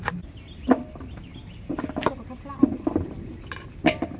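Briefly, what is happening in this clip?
Knife cutting through unripe green mango and knocking on a wooden chopping block: irregular sharp taps, about a dozen.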